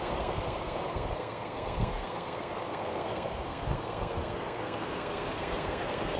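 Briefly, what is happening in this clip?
Heavy rain pouring steadily in a summer thunderstorm, with gusting wind: an even hiss with an uneven low rumble beneath.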